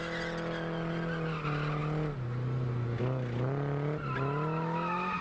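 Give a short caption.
A 2JZ-swapped Nissan 240SX S14 drifting.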